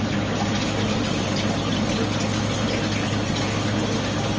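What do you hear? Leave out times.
Steady running-water noise over a constant low machine hum.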